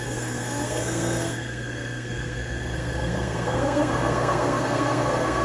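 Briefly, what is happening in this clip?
Power-feed servo motor of an Acu-Rite MillPwr CNC driving the table of a Clausing Kondia milling machine, whining with a rising pitch as the table jogs. There are two moves.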